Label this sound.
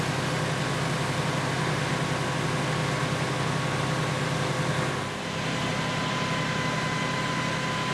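fire engine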